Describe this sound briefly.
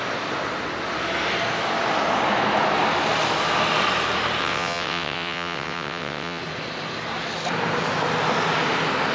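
Boeing 777 jet engines running as the airliner rolls along the runway, a steady roar with a low hum that swells and fades slowly.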